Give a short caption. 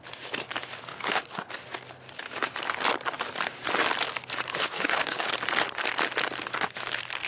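Packaging being handled: a paper mailer cut open with scissors and a plastic bag crinkled, giving irregular rustling and crackling with sharp clicks.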